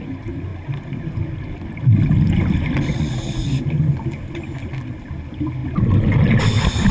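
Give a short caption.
Scuba diver breathing through a regulator underwater.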